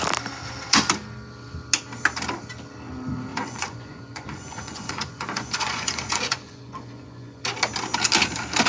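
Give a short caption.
Clicks and knocks from operating a Sanyo VCR/DVD recorder combo: front-panel buttons pressed and the deck's mechanism clunking.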